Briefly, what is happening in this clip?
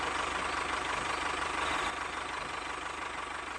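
A tractor engine running steadily.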